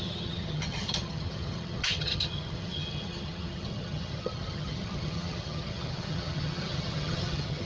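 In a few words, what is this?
mixer jar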